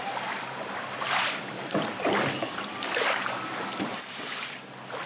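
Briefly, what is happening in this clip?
Small waves washing and splashing at the shoreline.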